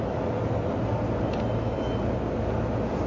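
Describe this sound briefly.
Steady hum of a stationary E233-series electric train standing at a platform, heard in the driver's cab: the whir of its onboard equipment runs on with no motion.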